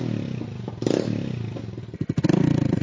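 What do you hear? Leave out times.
Honda Grom's 125 cc single-cylinder engine through a modified exhaust, accelerating through the gears.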